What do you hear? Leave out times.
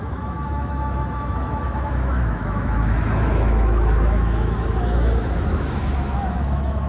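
Busy street sound: road traffic passing, with voices of a crowd of football fans in the background and a low rumble throughout.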